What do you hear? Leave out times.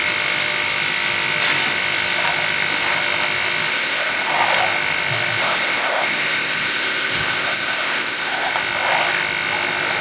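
Sugar syrup bubbling and sizzling in a pan of hot ghee-roasted semolina as it is stirred in with a spoon, over a steady hum.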